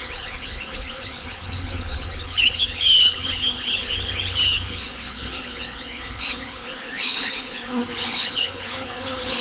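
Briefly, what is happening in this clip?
Honey bees buzzing as they fly around and past the hive entrance, with birds chirping in the background.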